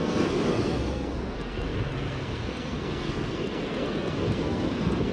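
Surf washing on a beach with wind buffeting the microphone: a steady, rumbling noise that swells and eases.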